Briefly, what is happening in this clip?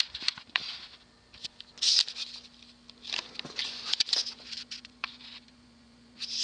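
Hunter 1886 Series ceiling fan's small motor running on low speed with a faint, steady hum, the typical Hunter hum. Intermittent rustling and sharp clicks sound louder over it.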